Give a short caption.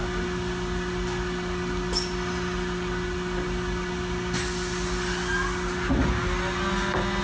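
Vector Revolution 180 CNC curved-edge banding machine with a steady hum and a few clicks.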